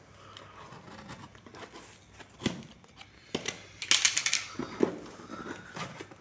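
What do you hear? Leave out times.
Box cutter slicing packing tape and cardboard on a parcel, with tape tearing and the box being turned over: scattered scrapes and taps.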